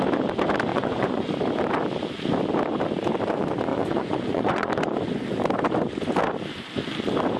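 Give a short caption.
Wind buffeting the microphone of a camera on a moving bicycle, rising and falling in gusts.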